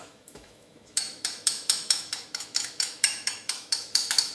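A spoon clinking against a bowl in a quick, even run of about five light strikes a second, starting about a second in, knocking flour out into a saucepan of melted butter for a roux.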